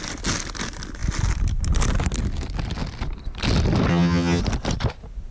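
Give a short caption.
Plastic bag crinkling and rustling as a throttle body is pulled from its wrapping and box.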